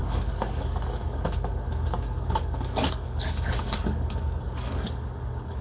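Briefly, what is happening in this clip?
Scattered scrapes, crackles and clicks of a heavily taped package being cut and pulled open. A steady low hum runs underneath.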